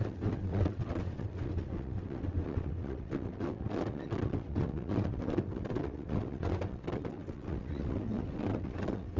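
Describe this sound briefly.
Freight train of tarpaulin-covered wagons running past.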